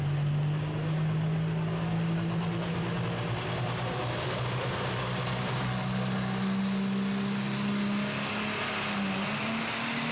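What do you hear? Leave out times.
A Ford 9600 Limited Pro Stock pulling tractor's turbocharged diesel engine running flat out under load as it drags the sled down the track.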